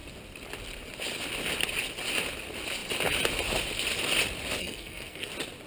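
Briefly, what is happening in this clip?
Footsteps rustling and crunching through forest undergrowth, with scattered twig snaps as someone walks.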